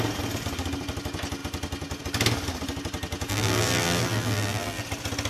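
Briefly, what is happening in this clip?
Polaris Magnum ATV's single-cylinder four-stroke engine running just after starting, revved up several times in short swells.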